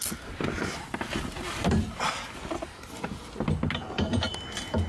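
Light clicks and knocks of metal hardware being handled and fitted by hand onto a car's rear harness bar, one sharper knock about two seconds in and a cluster near the end.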